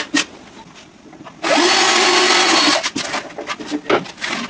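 Cordless drill boring guide holes into plywood: one run stops shortly after the start, then after a gap a second run of about a second and a half winds up in pitch at its start and runs steadily. A few light knocks follow near the end.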